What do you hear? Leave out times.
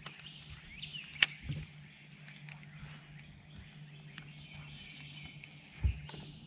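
Steady high-pitched drone of a summer insect chorus over a low steady hum.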